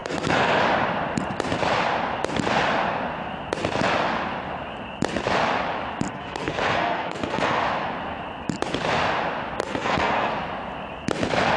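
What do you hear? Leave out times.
A 200-gram, 25-shot firework cake firing.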